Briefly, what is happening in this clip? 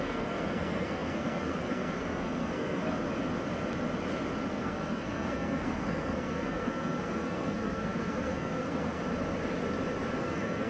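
Vertical wind tunnel running at flying speed: a constant rushing of fan-driven air with a thin steady whine above it.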